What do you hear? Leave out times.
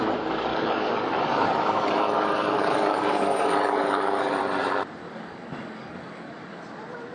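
Helicopter flying overhead.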